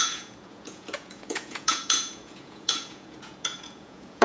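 A metal spoon clinking against a ceramic bowl several times at an uneven pace while stirring pancake batter. A duller knock comes near the end.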